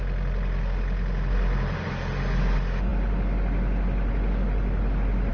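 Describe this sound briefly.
Heavy vehicle engine running steadily.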